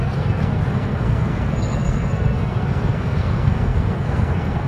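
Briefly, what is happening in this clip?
Steady city street noise: a constant low rumble of traffic with a murmur of passers-by, and a few brief, faint high-pitched whistling tones.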